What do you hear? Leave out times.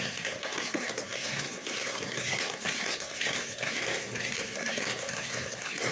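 Metal wire hand whisk beating a thick, wet cocoa and egg-white batter in a plastic bowl.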